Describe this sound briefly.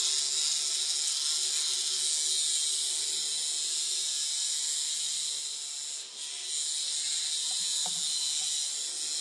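Hexbug toy's small vibration motor buzzing with a high, hissing rattle as it skitters on tile.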